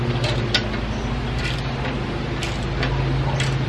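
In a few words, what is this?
wrench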